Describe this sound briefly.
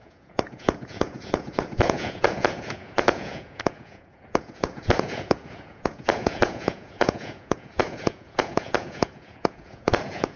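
A 58-shot, 500 g consumer firework cake firing: tube after tube launches and bursts overhead in quick runs of sharp bangs, with hissy stretches between.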